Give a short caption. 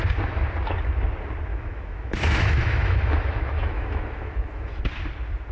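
Daytime fireworks shells detonating in the air.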